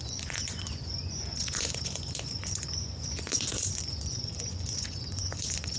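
Sticky homemade glue-and-activator slime squeezed and kneaded by hand close to the microphone, making irregular wet clicks and pops.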